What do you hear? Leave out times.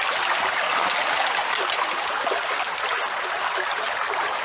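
Shallow stream running over stones and pebbles, a steady rush of water with a few sharp clicks.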